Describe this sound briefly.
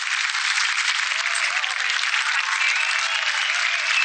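Studio audience applause from a televised political debate, heard as TV audio.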